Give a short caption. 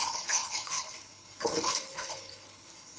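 A spoon stirring whole spices frying in oil in a metal pot: irregular scrapes and knocks against the pot, each ringing briefly.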